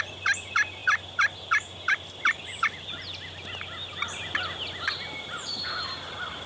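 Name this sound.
turkey call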